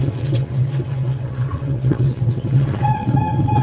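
A steady low motor-like hum, with faint knocks of paper egg trays being handled and set on a shelf. A short high pitched call comes in near the end.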